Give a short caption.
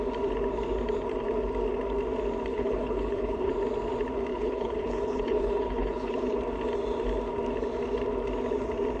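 Wind and road noise from a bicycle rolling steadily along asphalt, picked up by a camera on the bike: a constant low rumble with a steady droning hum over it.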